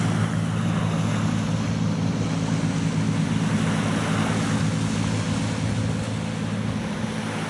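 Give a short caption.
Diesel engine of a small inshore pot-fishing boat running steadily under way, a stack of low tones, over the rush of its bow wave and wake and wind on the microphone.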